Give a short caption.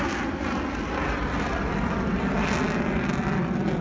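F-16 fighter jet flying past low and very loud.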